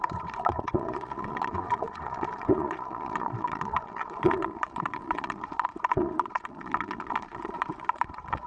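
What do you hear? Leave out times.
Underwater sound picked up by a swimmer's camera.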